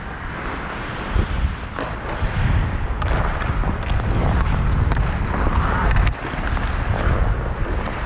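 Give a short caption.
Hockey skate blades striding and scraping on the ice, heard close up with wind rumbling over the microphone as the skater moves.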